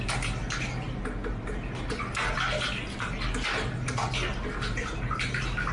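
A cat pawing at water in a stainless-steel kitchen sink: water sloshing with irregular splashes, the loudest about two and a half and almost three and a half seconds in.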